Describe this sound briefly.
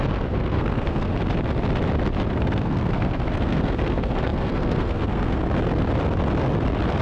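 Steady wind noise buffeting the microphone while a Can-Am Ryker 900 three-wheeled motorcycle cruises at road speed, the drone of its three-cylinder engine underneath.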